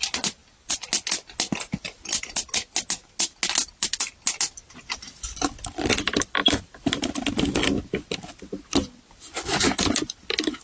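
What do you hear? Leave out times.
Long fingernails tapping, clicking and scraping on a small hard-shell plastic case with a ribbed surface as it is handled.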